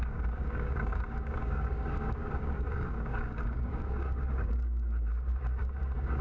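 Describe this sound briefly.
ATV engine running steadily under way on a gravel trail, heard from a camera mounted on the machine's front rack, with a heavy low rumble.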